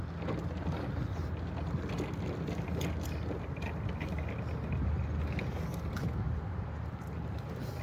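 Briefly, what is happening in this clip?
Steady low outdoor rumble, fluctuating in level, with a few faint clicks.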